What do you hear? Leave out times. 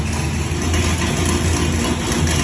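Dodge Challenger Hellcat's supercharged 6.2-litre Hemi V8, fitted with a 4.5-litre Whipple supercharger, running hard on a chassis dyno. Its pitch climbs and drops several times, broken by several sharp cracks.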